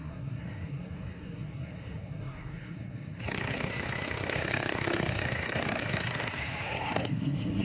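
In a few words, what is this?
electric motor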